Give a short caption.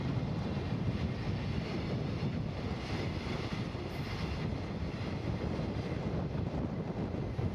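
Container freight wagons rolling past on the track, a steady rumble of steel wheels on rail, with wind buffeting the microphone.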